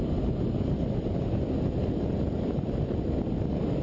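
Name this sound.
motorcycle wind noise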